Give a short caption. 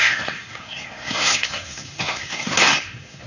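Chickens clucking and calling.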